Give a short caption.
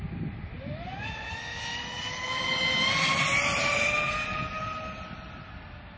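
TMM Mystic Style RC speed boat on a full-speed run.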